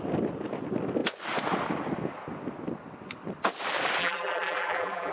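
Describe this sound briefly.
Black-powder rifle shots.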